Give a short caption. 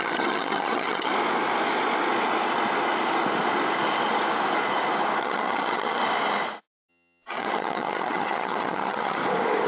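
Steady outdoor background noise with a few short sharp clicks scattered through it.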